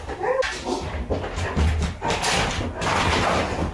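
A dog moving about a room, with two short rustling noises in the second half, the louder one about halfway through.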